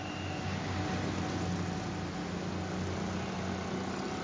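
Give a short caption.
Road traffic: motorcycle and scooter engines running in a steady din with a low hum underneath.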